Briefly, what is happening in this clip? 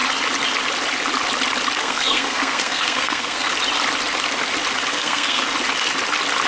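Cascading waterfall pouring over rocks in a steady rush of water.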